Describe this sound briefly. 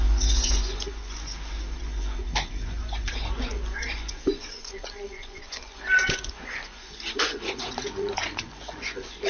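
Cardboard box being worked open by hand, its taped end flap picked at and pulled: scattered small clicks and taps of cardboard and tape.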